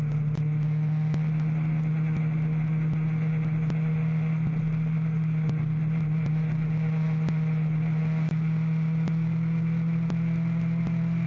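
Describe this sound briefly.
Legends race car's four-cylinder Yamaha motorcycle engine running hard at a steady high pitch, heard onboard with wind noise and crackle over the microphone.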